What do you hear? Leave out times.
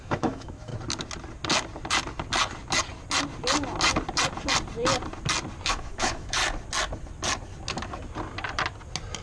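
Socket ratchet clicking in quick runs as a bolt is turned.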